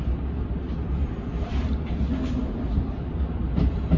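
Tobu 10000 series electric train running slowly, heard from inside the driver's cab: a steady low rumble with a few light clicks and a sharper knock near the end.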